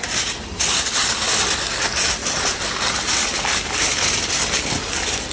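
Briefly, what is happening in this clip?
Aluminium foil crinkling and rustling in irregular bursts as it is pressed and crimped down over a metal baking pan.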